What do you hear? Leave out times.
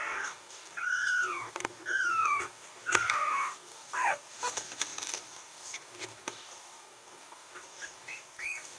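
A 22-day-old toy poodle puppy whining and squeaking over and over.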